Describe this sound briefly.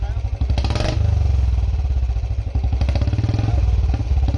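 2022 BS6 Royal Enfield Bullet 350's single-cylinder engine running through a long 'Punjab' aftermarket silencer with the catalytic converter still fitted.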